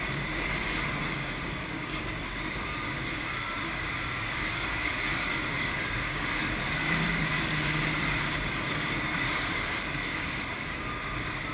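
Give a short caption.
Paraglider variometer beeping over a steady rush of wind on the microphone: spaced beeps that step up and down in pitch.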